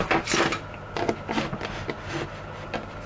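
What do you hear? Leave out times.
Protective sheet being peeled off a lap desk's laminated top, giving a few short rustles with pauses between.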